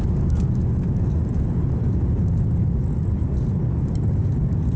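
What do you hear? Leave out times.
Cabin noise of an Airbus A340-300 at takeoff, heard from a seat over the wing: a loud, steady, deep rumble from its four CFM56 engines at takeoff thrust and the takeoff roll, carrying on as the airliner lifts off.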